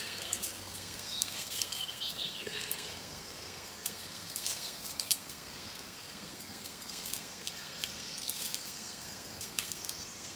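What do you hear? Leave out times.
Birds chirping intermittently over a steady outdoor background hiss, with a few sharp clicks in between.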